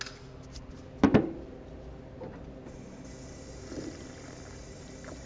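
A stainless steel drinking fountain's water stream hissing from about three seconds in as someone drinks from it, over a steady low hum. A single loud knock comes about a second in.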